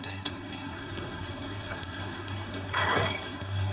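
Flour poured into a glass bowl of egg-and-milk batter, with faint soft patter, then about three seconds in a wire balloon whisk clinks against the glass and starts stirring the batter by hand. A steady low hum runs underneath.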